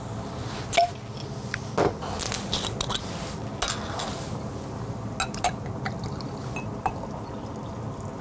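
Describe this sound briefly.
Glass bottles and a glass clicking and clinking as a soju bottle is opened and handled.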